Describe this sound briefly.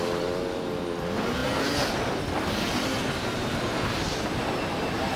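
Motorcycle engine idling in traffic.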